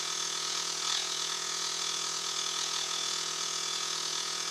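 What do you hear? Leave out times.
Benchtop milling machine running steadily, its dovetail cutter taking a slow feed along a cast iron cross slide; an even motor and spindle hum with a high hiss over it.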